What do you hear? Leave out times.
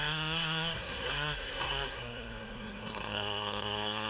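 Racing kart engine heard close up from the onboard camera, pulling hard at high revs.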